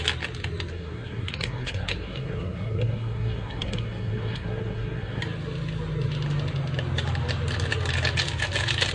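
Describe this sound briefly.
Rustling and scattered light clicks from seasoning packets and utensils being handled while the seasoning powders are mixed into pancit canton.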